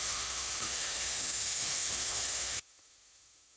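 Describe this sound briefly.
Sliced onions and tomato pieces sizzling in hot oil in a nonstick kadai, stirred with a wooden spatula.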